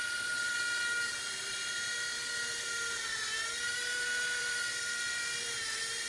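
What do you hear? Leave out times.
WLtoy V911 micro RC helicopter's small electric motors whining steadily in flight, high-pitched. The pitch dips briefly now and then.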